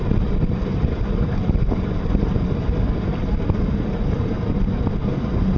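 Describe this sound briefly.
Steady wind rumble on the microphone, with water rushing past the hull of a small electric boat under way.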